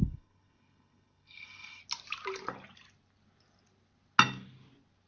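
Water poured from a drinking glass into a glass mixing bowl of liquid dough base, a short splashing pour, with a dull knock as the glass is lifted and two sharp knocks near the end.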